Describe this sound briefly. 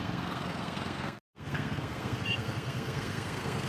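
Steady road traffic noise from passing vehicles, broken by three brief dropouts.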